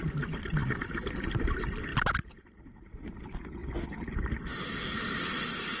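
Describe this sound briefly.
Scuba diver breathing through a regulator underwater.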